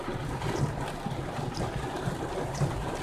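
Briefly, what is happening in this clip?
Torrential rain hitting a car's roof and windshield, heard from inside the cabin, over the steady low drone of the engine and tyres on a wet road, with scattered sharp taps.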